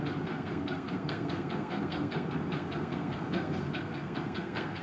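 Rapid, even ticking, about six or seven clicks a second, over a steady low hum.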